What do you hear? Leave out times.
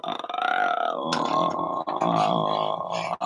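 A man's wordless vocal improvisation: low, guttural held voice sounds sung into a close microphone, one short and one long.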